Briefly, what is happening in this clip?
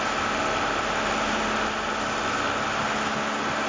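Engine of a railcar-mounted tie-handling crane running steadily, with a steady high whine over it.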